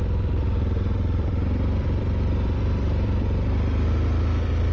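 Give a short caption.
ATV (four-wheeler) engine running while riding, its pitch rising and falling with the throttle over a heavy low rumble.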